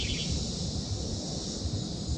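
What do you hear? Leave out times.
Insects buzzing in a steady high chorus.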